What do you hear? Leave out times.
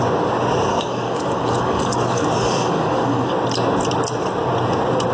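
A person quietly chewing a spoonful of soft bean, rice and cheese burrito filling, with a few faint mouth clicks over a steady low hum.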